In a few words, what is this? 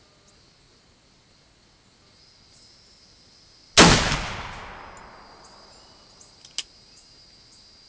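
revolver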